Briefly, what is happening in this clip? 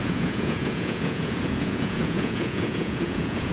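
Freight train of tank cars rolling past close by: a steady, loud rolling noise of steel wheels on rail.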